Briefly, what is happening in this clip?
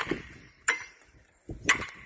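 A knife blade driven through a small fish on a wooden chopping stump by blows from a wooden stick.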